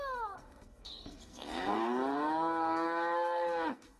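A cow mooing: one long, loud moo of about two seconds, starting about halfway in, rising in pitch and then held level before it stops. It is preceded by a brief wavering pitched sound at the very start.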